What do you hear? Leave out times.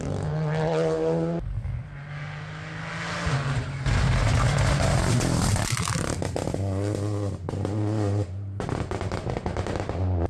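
Rally cars on a special stage, one after another, engines revving hard. The engine note climbs and breaks again and again as the cars shift up through the gears.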